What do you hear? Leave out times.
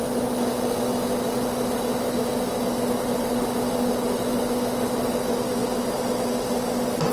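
Monarch engine lathe turning a 1045 steel shaft while its insert takes a light 20-thousandths skim cut.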